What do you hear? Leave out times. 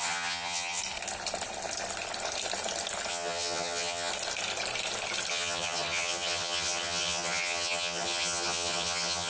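Masala-coated katla fish steak frying in hot oil in a kadai: a steady sizzling hiss with fine crackling throughout.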